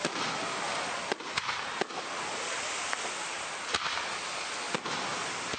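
Fireworks display: aerial shells bursting with sharp bangs at irregular intervals, about one a second, over a steady noisy background.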